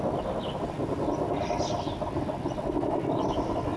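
Rumble of a distant explosion rolling in, starting suddenly and holding steady, with small birds chirping a few times over it.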